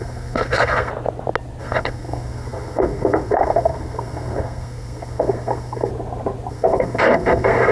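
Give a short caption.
Clicks, taps and rattles of hands and tools working among wires and terminals inside a heat pump's control panel.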